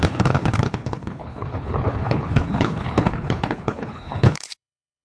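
Fireworks display: aerial shells bursting in a dense, irregular run of bangs and crackles, with one of the loudest bangs just before the sound cuts off abruptly about four and a half seconds in, leaving silence.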